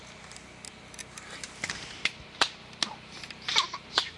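A toddler's short, squealing giggles, several in quick succession in the second half, mixed with a few sharp clicks.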